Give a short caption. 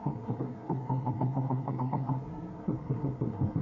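CNC router's stepper motors jogging the cutter in 0.1 mm steps while it is zeroed: scattered knocks.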